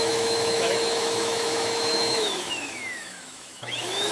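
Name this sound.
vacuum cleaner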